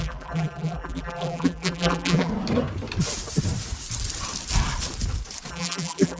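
Excited canines moving about, with scuffling, clatter and short pitched cries. A hissing rustle joins about halfway through.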